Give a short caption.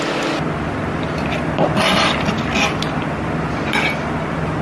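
Kitchen knife chopping on a cutting board.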